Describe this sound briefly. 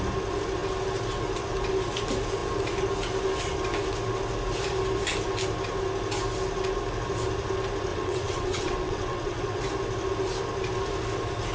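A steady hum with a held tone, under scattered light taps and clicks as a thin wooden veneer is handled and pressed against a heated bending iron.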